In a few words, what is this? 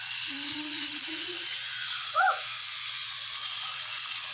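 electric toothbrush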